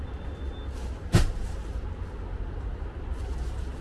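A steady low rumble with a single sharp knock about one and a half seconds in, the loudest moment.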